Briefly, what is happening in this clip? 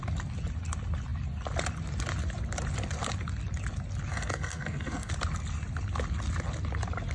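Live eels writhing in a woven basket as they are handled: wet, slimy squelching and slithering with scattered small clicks and taps, over a steady low rumble.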